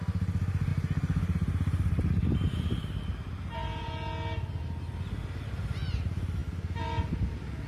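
ALCO diesel locomotive horn from an approaching train not yet in view: one blast just under a second long about three and a half seconds in, then a short toot about six and a half seconds in. A steady low throbbing rumble runs underneath.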